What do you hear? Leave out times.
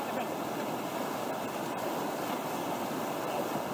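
River whitewater rushing steadily over a standing wave and the rocks beside it.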